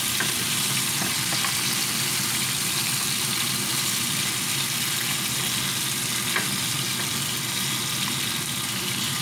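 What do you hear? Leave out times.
Whole tilapia sizzling as it fries in hot oil in a nonstick pan: a steady, dense hiss with a few faint clicks.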